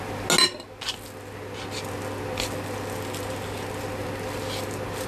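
A metal spoon clinks once with a short ring about half a second in, as it is set down. After it come a few faint crinkles of plastic wrap being handled, over a steady low hum.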